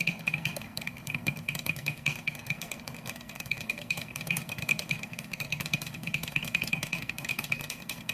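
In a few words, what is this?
stirring rod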